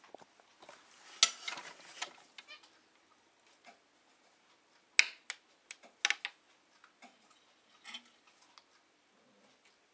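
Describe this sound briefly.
Scattered light clicks, taps and knocks at irregular intervals.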